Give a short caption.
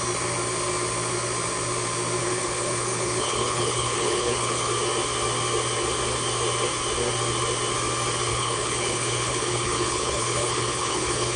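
KitchenAid Classic Plus tilt-head stand mixer's motor running steadily while its dough hook kneads pizza dough in the bowl, a steady hum and whine.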